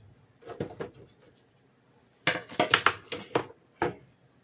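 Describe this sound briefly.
Food-prep handling sounds from a knife on a wooden cutting board and a plastic dehydrator tray while banana is sliced for drying: a few light taps.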